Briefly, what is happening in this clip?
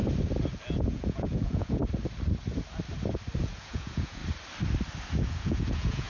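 Strong wind buffeting the phone's microphone in uneven gusts, a loud low rumble that covers much of the sound of the waves on the rocks.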